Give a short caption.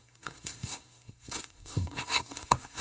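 Paper being handled, rustling and crinkling in quick irregular crackles.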